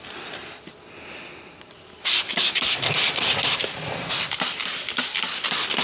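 Trigger spray bottle squirting slip solution onto the adhesive side of paint protection film and the bumper: a quick run of short sprays that starts about one and a half seconds in, after near silence.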